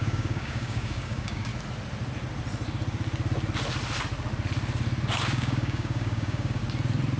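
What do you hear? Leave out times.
A motor running steadily off-screen, a low even hum with a fast pulse.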